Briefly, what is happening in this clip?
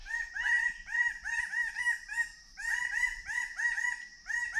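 Birds of paradise calling.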